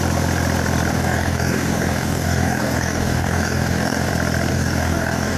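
Iseki 3510 tractor's diesel engine running steadily under load as the tractor drags a levelling board through flooded paddy mud on cage wheels.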